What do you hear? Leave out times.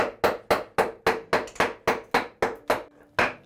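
Wooden mallet striking a chisel, chopping a recess into a laminated wooden workbench top.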